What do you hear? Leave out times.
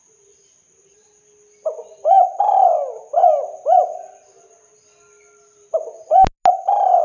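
Spotted dove (tekukur) cooing: four phrases of four or five repeated coos each.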